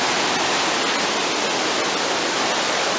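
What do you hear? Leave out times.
Steady, dense rush of the Iguazú waterfalls and river in heavy flood.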